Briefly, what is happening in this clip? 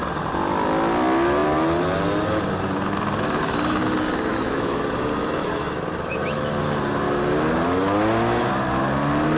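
Vintage two-stroke scooters, Lambrettas and Vespas, pulling away one after another, several engines running at once with their pitch rising repeatedly as each accelerates past.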